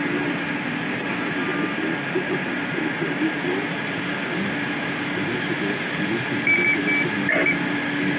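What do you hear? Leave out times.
Steady running noise from inside a moving vehicle: an even hiss over a low drone.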